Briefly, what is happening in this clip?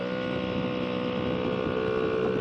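Pit bike's small single-cylinder engine running under way.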